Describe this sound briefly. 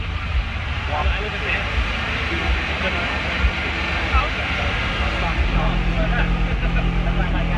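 Car audio subwoofers playing deep bass during an SPL competition run, heard from outside the vehicle.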